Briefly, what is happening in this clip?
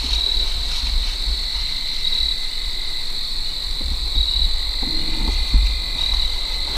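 Insects trilling steadily at a single high pitch.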